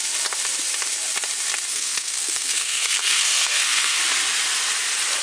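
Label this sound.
frying food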